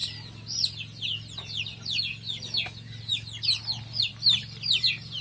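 A flock of 50-day-old desi (indigenous) chicks peeping continuously. Many short, high-pitched peeps that fall in pitch overlap at several a second.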